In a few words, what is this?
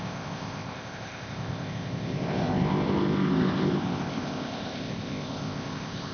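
vehicle engine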